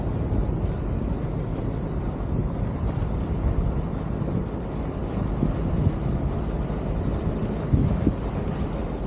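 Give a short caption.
Wind buffeting the microphone over the steady low drone of a motor cruiser's engine running under way.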